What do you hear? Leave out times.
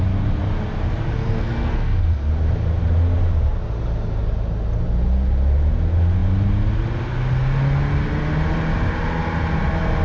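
Off-road 4x4's engine pulling the vehicle along a track, heard from inside the cabin.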